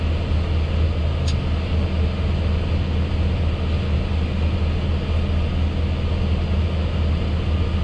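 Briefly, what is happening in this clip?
Hidromek 220 excavator's diesel engine running, heard from inside the cab.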